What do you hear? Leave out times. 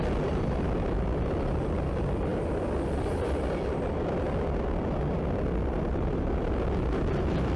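CSX freight train of steel hopper cars rolling past at close range: a loud, steady rumble of wheels on rail.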